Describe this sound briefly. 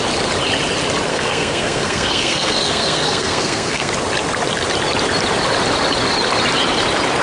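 Waterfall plunging into a rock pool: a steady rush of falling and splashing water, with faint, short, high bird chirps repeating over it.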